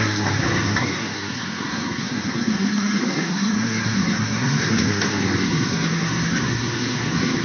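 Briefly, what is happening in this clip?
Rock crawler's engine working at low speed as the rig climbs over granite ledges, revving up and easing off in uneven surges.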